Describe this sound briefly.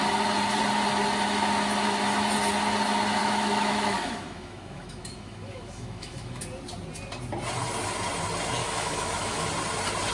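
Espresso machine steam wand steaming milk in a jug.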